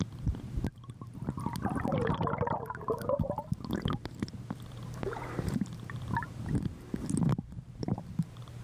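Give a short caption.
Muffled underwater sound of a swimming pool.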